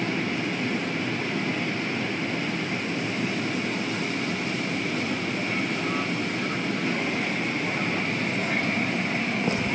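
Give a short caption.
Automatic tunnel car wash running: spinning cloth wash brushes and water spray working over a soaped SUV, making a steady, unbroken whirring hiss with a constant high whine.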